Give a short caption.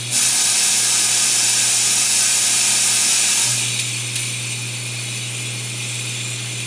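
Automated glass vial-handling machinery running: a steady low hum with scattered light ticks.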